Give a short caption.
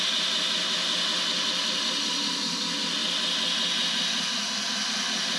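Belt grinder running with an axe bit held against the abrasive belt to sharpen its edge: a steady grinding hiss.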